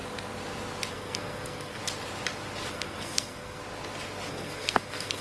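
A sheet of paper being folded and pressed flat by hand into a paper boat: scattered short paper crinkles and taps, with a small cluster about five seconds in, over a steady low electrical hum.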